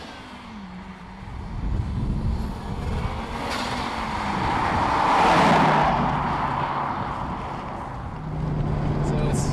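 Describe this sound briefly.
Turbocharged 2.2-litre five-cylinder engine of a modified Audi urS4, with a GT3071R turbo and full 3-inch exhaust, heard from inside the cabin pulling hard, its pitch rising and dropping through the revs.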